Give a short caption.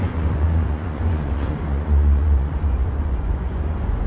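Steady road traffic rumble.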